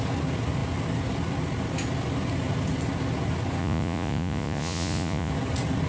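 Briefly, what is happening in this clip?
Metal spatula stirring meat in a steel frying pan of brown sauce, with a few light clicks against the pan, over a steady low hum.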